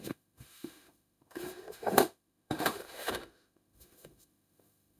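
A paper booklet being pulled out of a boxset's card packaging and handled: several short bursts of paper and card rustling, the loudest about two seconds in, and a sharp click near the end.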